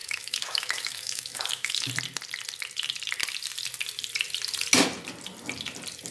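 Egg and bread batter sizzling in a little butter in a hot nonstick frying pan, with steady crackling and a spoon spreading and scraping the mixture across the pan. A brief louder rush of noise comes about five seconds in.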